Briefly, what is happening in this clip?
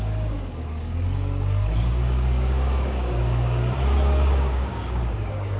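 Weidemann compact loader's engine running, its level rising and falling as the loader lifts a load of straw and drives off.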